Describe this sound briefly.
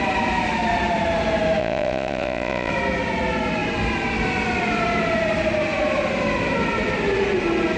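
Seoul Subway Line 8 electric train pulling into the station and slowing: the whine of its inverter-driven traction motors, several tones together, falls steadily in pitch as it brakes, over the rumble of the wheels.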